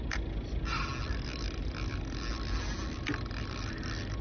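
Fishing reel mechanism working for a few seconds, with a sharp click about three seconds in, over a steady low rumble.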